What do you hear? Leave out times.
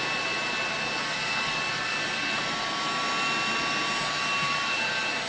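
Electric heat gun running steadily, a blower hiss with a thin faint whine, as it shrinks heat-shrink tubing over a crimped battery cable contact.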